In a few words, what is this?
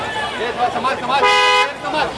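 car horn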